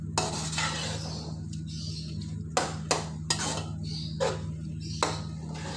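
A spoon scraping and knocking against the sides and bottom of a metal pot as a thick minced-meat and aubergine curry is stirred, in quick irregular strokes. A steady low hum runs underneath.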